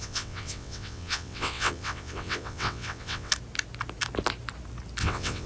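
Bottle-fed kitten suckling on a feeding-bottle nipple: faint, irregular clicks several times a second.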